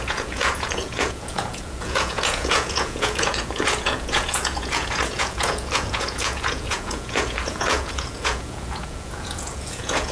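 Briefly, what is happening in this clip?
Close-miked chewing of a mouthful of boiled pork belly and green onion kimchi: many short clicking mouth sounds.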